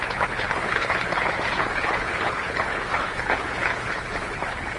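Audience applauding: many hands clapping together in a dense patter that dies away near the end.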